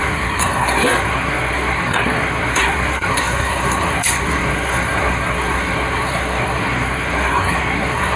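Steady mechanical hum with a few knocks and clicks from a mountain bike being handled in a repair stand. The loudest is a low thump right at the start, followed by lighter clicks over the next few seconds.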